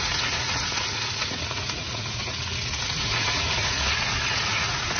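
Broccoli florets sizzling steadily in hot olive oil with toasted garlic in a nonstick skillet, tossed in the pan near the end.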